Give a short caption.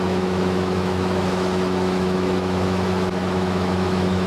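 A steady mechanical hum with a constant hiss over it, from kitchen equipment running beside the dosa griddle.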